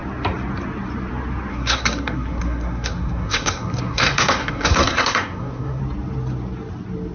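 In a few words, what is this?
cutlery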